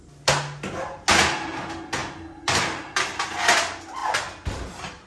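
Kitchen clatter: about a dozen sharp knocks and clinks in quick succession, starting about half a second in and dying away near the end, as dishes and utensils are handled.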